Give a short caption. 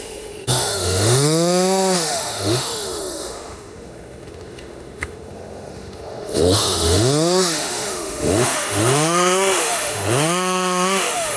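Poulan Pro PR5020 50cc two-stroke chainsaw running at full throttle through a log, its pitch sagging briefly as it loads in the cut.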